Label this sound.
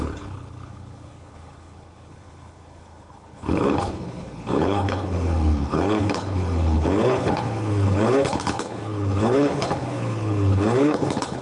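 car exhaust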